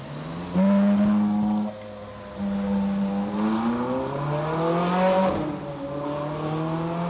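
Ferrari 458 Italia's naturally aspirated V8 accelerating away hard. It is loudest from about a half to one and a half seconds in, then the engine note climbs in steps, falling back at each upshift.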